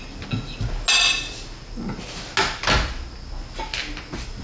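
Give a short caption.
Dishes and cutlery clinking as a plate is handled at a kitchen table: a handful of short clinks and knocks.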